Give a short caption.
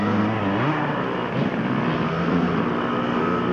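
Yamaha PW50 mini dirt bike's small two-stroke engine, revving up and down repeatedly as it pushes through mud and water, with voices and laughter over it.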